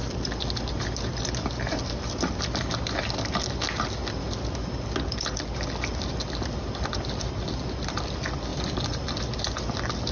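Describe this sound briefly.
Maltese mother dog licking her newborn puppies clean.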